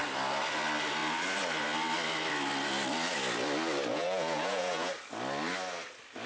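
Dirt bike engine revving hard, its pitch rising and falling again and again with the throttle as the bike climbs a dirt trail. It dips briefly twice near the end and then picks up again.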